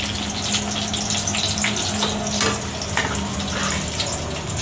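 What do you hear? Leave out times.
Hot cooking oil in a metal wok sizzling and crackling steadily with scattered sharp pops, as fried chilies are lifted out of it.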